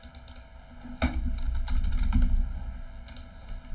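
Typing on a computer keyboard: a short, fairly quiet run of key clicks starting about a second in, with one sharper click near the start of the run, as a short word is typed in.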